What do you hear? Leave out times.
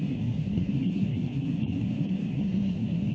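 Steady rushing wind noise on an outdoor camera microphone, with a constant high hiss above it and no distinct events.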